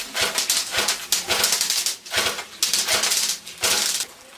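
Airsoft guns firing: a rapid, irregular run of sharp clacks and pops, several a second in places.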